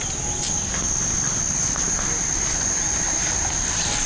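Insects chirring in one steady, high-pitched drone, with a faint rustle of footsteps through tall grass underneath.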